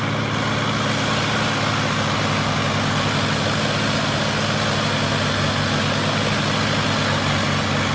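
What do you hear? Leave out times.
Sonalika DI 50 RX tractor diesel engines running steadily while one tractor tows another, which is hitched to a loaded trolley, by a chain.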